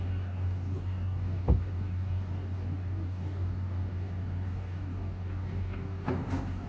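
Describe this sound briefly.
Steady low mechanical hum.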